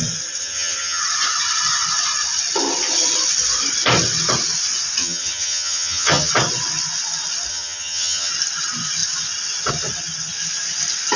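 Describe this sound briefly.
Jalebi batter frying in hot oil in a shallow pan: a steady sizzling hiss, with a few sharp knocks.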